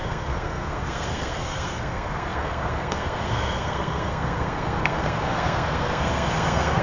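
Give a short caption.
Outdoor evening ambience: a steady low rumble.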